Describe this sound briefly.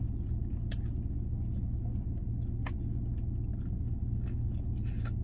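Steady low hum of the car running while parked, heard inside the cabin, with many small wet clicks and smacks of eating a chicken wing and licking fingers close to the microphone.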